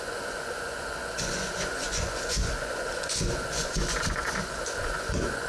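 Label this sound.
handling noise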